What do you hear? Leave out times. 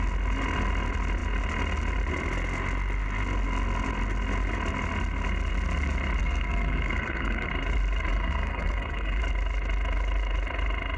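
Two-stroke engine of a Husqvarna TE300i dirt bike running under way, with heavy rumbling wind noise on the bike-mounted microphone.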